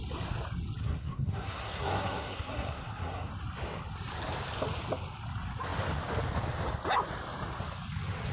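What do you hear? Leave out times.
Wind buffeting the microphone over the steady wash of the fast-flowing river at the bank.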